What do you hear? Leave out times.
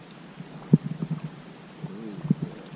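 Water gurgling and lapping close by, low and uneven.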